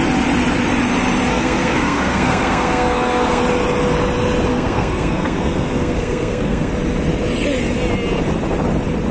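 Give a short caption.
Volvo FM12 heavy truck's straight-six diesel running steadily under a heavy transformer load as it approaches, mixed with road noise.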